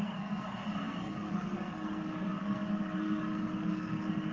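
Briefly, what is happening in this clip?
Large stadium crowd cheering and applauding, heard through a television's speaker.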